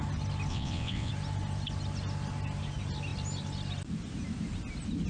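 Birds chirping over a low steady hum, which cuts off suddenly about three and a half seconds in; after that a low, uneven rumble continues under the chirps.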